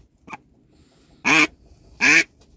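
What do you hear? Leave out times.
Domestic duck quacking over and over in loud, quick runs of quacks with short pauses between the runs.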